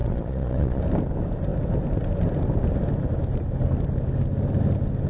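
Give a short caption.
Motorcycle riding on a wet road in the rain, heard from on the bike.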